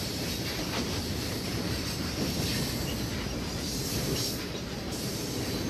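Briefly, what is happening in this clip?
CSX freight train passing close by: the steady rumble and rattle of freight cars rolling past.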